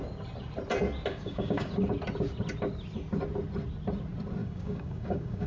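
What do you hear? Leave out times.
Scattered light clicks and knocks of metal parts as an Eibach Pro-Damper rear shock absorber is worked into its lower mount and the bottom bolt fitted by hand, over a faint steady hum.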